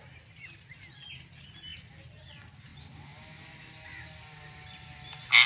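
Alexandrine and ringneck parakeets calling: scattered short chirps and a drawn-out tonal call, then one short, loud, harsh screech near the end, over a steady low hum.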